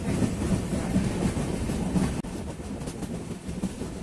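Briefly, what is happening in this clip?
Passenger train running at speed, heard from an open window or doorway of the coach: a steady rumble of wheels on the rails with irregular clatter.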